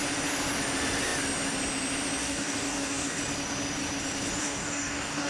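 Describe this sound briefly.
Tricopter's electric motors and propellers running in flight, heard from the onboard camera: a steady buzzing hum with a high whine over a constant rush of air.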